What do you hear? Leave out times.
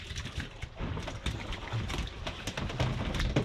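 Wind buffeting the microphone and water slapping against a boat hull, an uneven low rumble broken by many small knocks and splashes.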